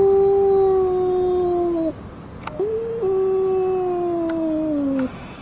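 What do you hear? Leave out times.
Domestic cat yowling in a standoff with another cat: two long, drawn-out calls.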